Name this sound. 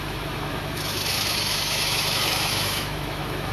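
wood lathe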